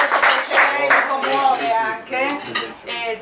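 A roomful of dinner guests applauding, the clapping thinning out about halfway through as a woman's voice starts speaking over it.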